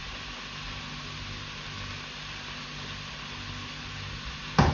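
Diced pork belly sizzling steadily in a frying pan, with a short clatter of sharp knocks near the end.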